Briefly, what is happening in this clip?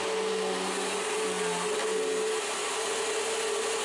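Bissell PowerGlide Pet upright vacuum cleaner running on carpet, its brush roll driven by a freshly replaced belt, with a steady motor hum over rushing air.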